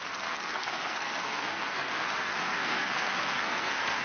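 Arena audience applauding: clapping swells over the first couple of seconds into dense, steady applause.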